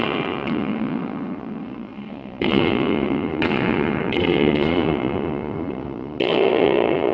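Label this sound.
table tennis ball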